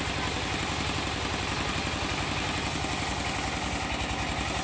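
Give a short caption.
Large band sawmill running steadily as its blade rips a log lengthwise into planks, a constant engine-like drone from the machine.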